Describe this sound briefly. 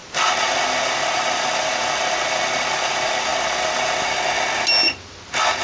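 Sangmutan 1100 W DC spindle motor on a Sieg mini mill running steadily at the 400 setting.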